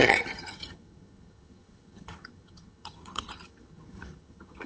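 A person takes a spoonful of rice with aubergine and dried fish and chews it, with a short loud mouth sound as the spoon goes in and then soft, scattered mouth clicks.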